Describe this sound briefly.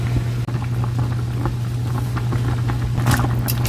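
Kimchi and pork sizzling in a stainless steel pan as they are stirred.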